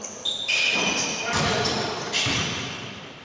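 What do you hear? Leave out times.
A basketball bouncing on a gym court, with many separate thuds scattered through the play. Players' voices call out indistinctly over them, and the sound echoes in the large hall.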